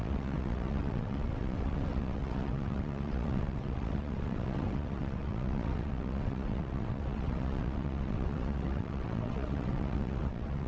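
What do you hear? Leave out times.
Steady wind noise on the microphone at a ferry's deck rail, over the low, even rumble of the ship under way.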